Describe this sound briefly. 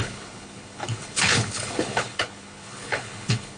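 Scattered light clicks and knocks of things being handled on a workbench, over a faint steady hum.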